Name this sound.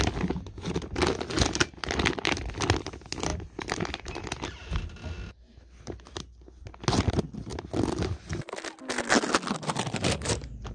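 fidget toy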